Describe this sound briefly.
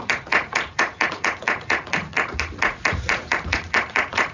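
Audience applauding.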